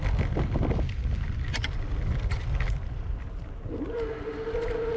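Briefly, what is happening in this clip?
Wind buffeting an action camera's microphone while riding, a loud, steady low rumble.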